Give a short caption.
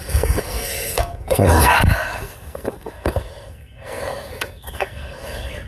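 Handling noise from a phone being moved about.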